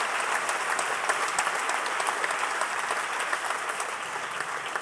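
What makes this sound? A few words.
applause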